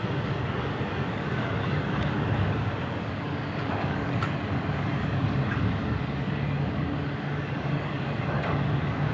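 Double-stack freight train rolling past: a steady rumble of railcar wheels on the rails under the low drone of diesel locomotives, with a couple of sharp clicks.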